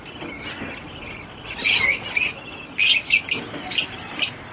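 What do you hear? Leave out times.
Small caged parrots chirping and chattering. It opens with a fast run of repeated high cheeps.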